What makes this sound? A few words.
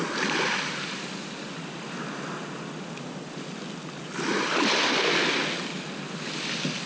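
waves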